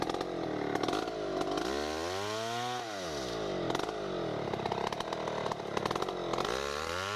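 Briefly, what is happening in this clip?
Stihl MS070 two-stroke chainsaw running at high revs and cutting through a felled log.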